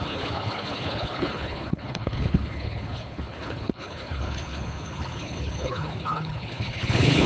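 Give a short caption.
Small motor scooter engine running at low speed, a steady low hum.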